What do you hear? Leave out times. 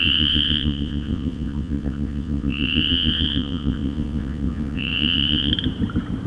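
A chorus of frogs croaking in a steady, dense rattle.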